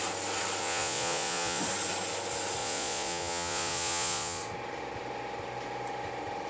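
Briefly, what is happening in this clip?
Sandblasting gun, fed by a venturi media injector, spraying abrasive at a workpiece inside a blast cabinet.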